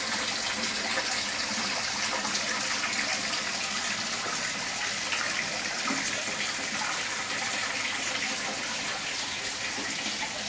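Water pouring steadily from a small spout into a garden fish pond, splashing on the pond surface.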